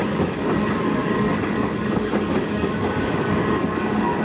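Freight train tank cars rolling past at steady speed, their steel wheels rumbling and clattering on the rails.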